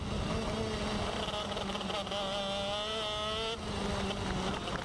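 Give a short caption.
KZ2 shifter kart's 125cc two-stroke engine at racing speed, heard onboard: its pitch climbs in short steps, dropping back briefly at each upshift through the gearbox.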